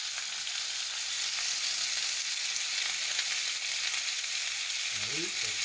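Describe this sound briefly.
Salmon fillets sizzling in hot oil in a non-stick frying pan.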